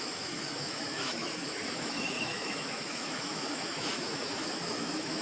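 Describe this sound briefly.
Steady chorus of insects, a continuous high-pitched buzzing drone, with a few faint short chirps and clicks over it.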